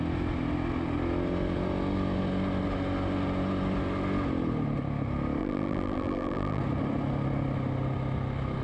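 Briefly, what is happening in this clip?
KTM motorcycle engine running under way, held at fairly steady revs. A couple of times the revs drop and climb again as the throttle is worked.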